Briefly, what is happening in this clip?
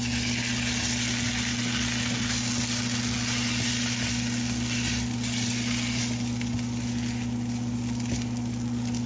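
Chicken sizzling in a nonstick frying pan as it is stirred and pushed around with tongs, with a few faint clicks of the tongs against the pan. A steady low hum runs underneath the sizzle.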